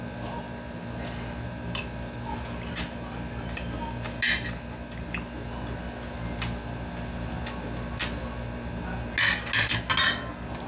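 Metal spoon clinking and scraping against a plate while eating. The clinks are scattered and sharp: a loud one about four seconds in, and a quick run of four near the end.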